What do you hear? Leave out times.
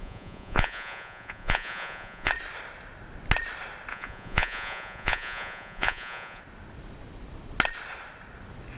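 M1911 pistol firing handloaded .45 ACP rounds.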